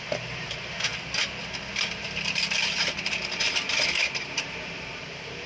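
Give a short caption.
Small hard objects being handled on a counter.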